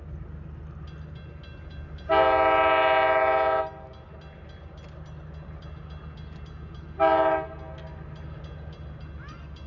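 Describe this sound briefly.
Freight cars rolling past.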